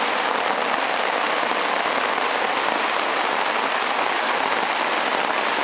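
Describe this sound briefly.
Hard tropical rainforest rain, heard from under a tarp: a dense, steady hiss of drops on foliage and on the tarp overhead, unchanging throughout.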